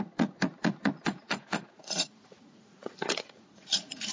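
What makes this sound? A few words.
roof tiles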